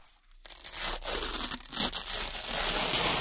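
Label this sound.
velcro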